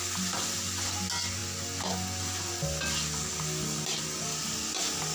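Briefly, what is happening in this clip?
Metal spoon stirring fried tempeh and anchovies in a sizzling sweet soy sauce in an aluminium wok. Irregular sharp clinks and scrapes of metal on the pan sound over a steady frying sizzle.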